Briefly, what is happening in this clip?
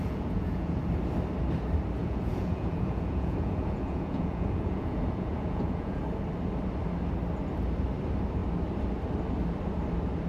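São Paulo Metro Line 1 train heard from inside the car, running through the tunnel: a steady low rumble of wheels on rails and traction motors.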